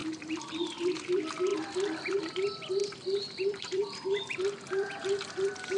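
A group of ducklings peeping, short high chirps coming thick and irregular, over a low call that repeats steadily about three times a second.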